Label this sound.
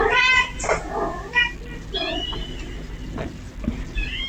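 cat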